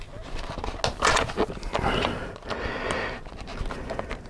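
A person breathing heavily near the microphone, a few long hissy breaths, with a cluster of sharp clicks about a second in.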